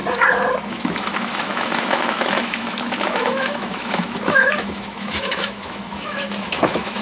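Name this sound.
kitten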